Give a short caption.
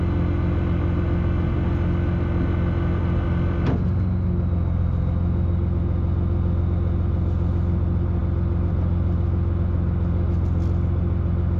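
An engine running steadily with a constant low drone.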